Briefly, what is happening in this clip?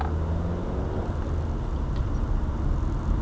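Steady low rumble of a car's road and engine noise heard from inside the cabin through a dash cam microphone.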